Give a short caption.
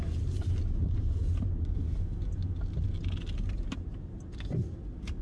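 Car moving slowly: a steady low engine and road rumble, with a few short knocks and clicks.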